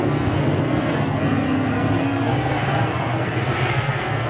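Engines of a pack of dirt-track race cars circling the oval, blending into a steady drone with no sharp revving.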